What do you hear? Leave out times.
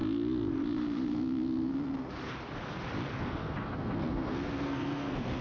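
Motocross dirt bike engine revving hard, pulling through the gears on the straights and dropping off between them, several times over, with heavy wind noise on the microphone.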